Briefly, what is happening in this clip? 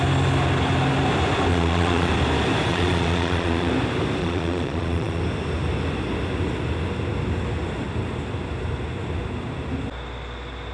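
Diesel railcar running, a steady low engine drone over rail noise.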